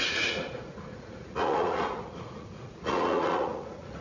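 A man breathing hard from exertion during high-intensity shadowboxing: three heavy exhalations about a second and a half apart.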